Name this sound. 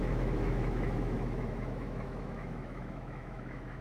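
diesel engine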